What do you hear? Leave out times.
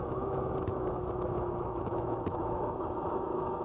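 Small motorcycle engine running at road speed.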